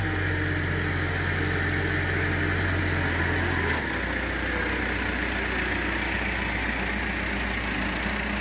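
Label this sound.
telehandler engine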